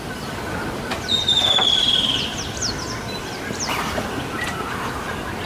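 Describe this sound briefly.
Rainforest ambience: birds calling over a steady background hiss.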